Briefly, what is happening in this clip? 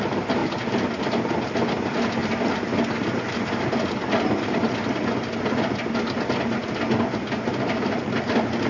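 Heavy rain falling on zinc roofing sheets: a dense, steady patter of drops on the metal.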